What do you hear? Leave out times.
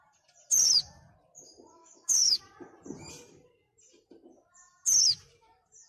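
Female white-eye (pleci) in breeding condition giving short, sharp, high-pitched calls, each dropping in pitch.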